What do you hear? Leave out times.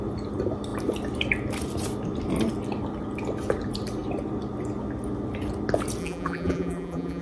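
Liquid smoke shaken from a bottle onto raw chicken pieces in a foil pan, with gloved hands handling the meat: faint scattered ticks and small wet drips. A steady low hum runs underneath.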